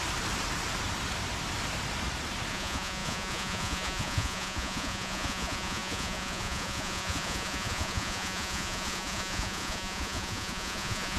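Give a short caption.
The Dobra river in flood, its fast, swollen brown water rushing and churning past in a loud, steady noise.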